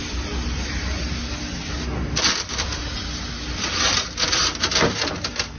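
Aerosol brake parts cleaner sprayed onto transmission pan bolts: one hissing spray burst about two seconds in, then several shorter, uneven bursts from about three and a half to five and a half seconds in, over a steady low shop hum.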